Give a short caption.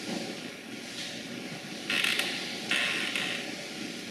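A faint steady hum in a quiet room.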